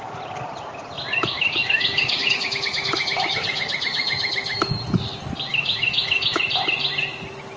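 Songbirds singing in the open: a fast run of repeated high chirps, a pause, another run, then a slower series of down-slurred whistles near the end.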